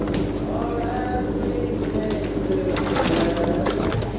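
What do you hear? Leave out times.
Light clicks and rustling of a meal being eaten from takeaway containers and paper bags, over a steady hum.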